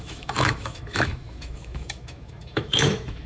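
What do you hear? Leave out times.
Handheld can opener cutting around the lid of a tin can.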